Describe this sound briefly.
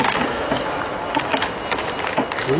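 Scattered sharp clicks and knocks over a faint high insect buzz.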